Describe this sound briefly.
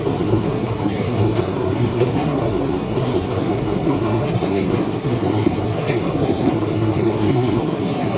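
Siemens/Matra VAL 208 rubber-tyred automated metro running between stations, heard from inside the car.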